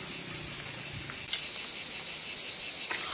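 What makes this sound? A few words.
insects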